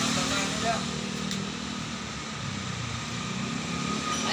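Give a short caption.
A steady low mechanical hum and rumble runs throughout.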